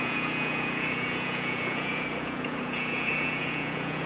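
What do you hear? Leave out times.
A small engine running steadily at an even pitch.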